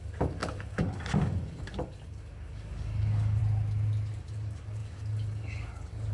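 A few knocks and clatters as a red-handled axe is hung on a hook on a wooden post, in the first two seconds. Then a steady low hum swells up about three seconds in and rises and falls a few times.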